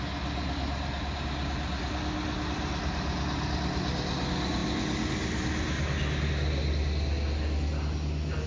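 Diesel locomotive's engine running with a steady low hum as it hauls a passenger train past, getting a little louder near the end and then easing off.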